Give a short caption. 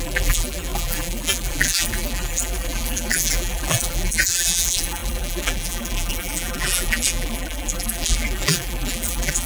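A person chewing a mouthful of pork curry and rice close to the microphone, with many irregular small mouth clicks over a steady low hum.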